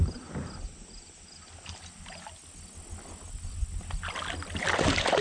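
Splashing and knocking of water and a fish against a kayak, quiet at first and building over the last second and a half, over a faint steady insect buzz.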